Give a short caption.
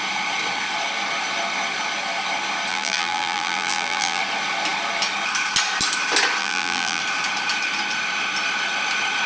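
Mini lathe running steadily, its motor and drive giving a steady whine, while a turning tool cuts brass rod. A few sharp ticks are scattered through it.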